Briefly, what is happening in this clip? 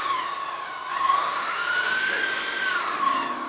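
Corded electric drill spinning a round scrub brush against wet, foamy sofa upholstery; its whine rises and falls in pitch as the brush is pressed and eased.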